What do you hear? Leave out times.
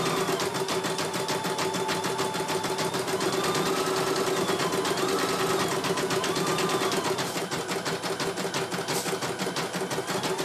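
CNY E900 computerized embroidery machine stitching a design: a fast, even rattle of needle strokes, with a motor whine that rises and falls in pitch and louder stretches that come and go.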